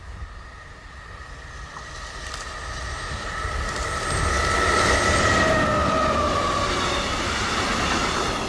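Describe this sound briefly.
A freight train of empty stanchion flat wagons passing on the rails.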